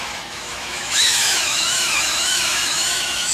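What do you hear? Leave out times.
Cordless drill spinning a rag-wrapped cleaning brush in a diesel injector-cup bore.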